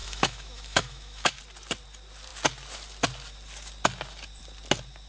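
A hand digging tool chopping repeatedly into the ground, loosening earth, with sharp strikes about two a second at a slightly uneven pace.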